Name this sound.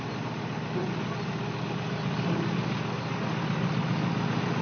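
truck engine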